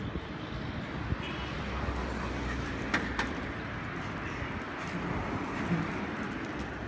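Street traffic on the road alongside, with a vehicle rumbling past about two and a half seconds in and two sharp clicks just after.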